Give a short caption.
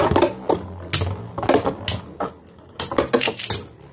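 A metal Beyblade Zero-G top and a plastic Beyblade Burst top spinning in a plastic stadium, clacking against each other in repeated, irregular hits over a low steady hum.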